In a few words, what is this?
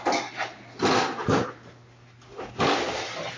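handling noise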